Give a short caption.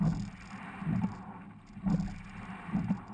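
Quadruple scull being rowed hard.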